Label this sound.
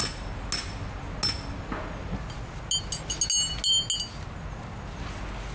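metal clinking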